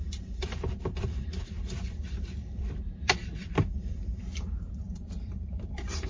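Knife and fork scraping and clicking on a plate as a steak is cut, with two sharper clinks a little past halfway, over a low steady hum.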